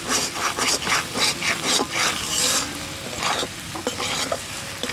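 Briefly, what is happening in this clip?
Spice pastes frying in hot mustard oil in a metal kadai, stirred with a wooden spatula.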